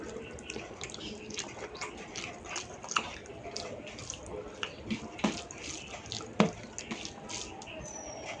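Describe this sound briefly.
A bare hand mixing and squeezing rice into curry gravy on a steel plate: soft wet squelching with many light clicks of fingers and rice grains against the metal.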